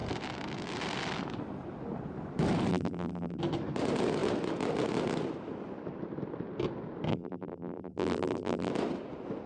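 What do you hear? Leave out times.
Fireworks display going off.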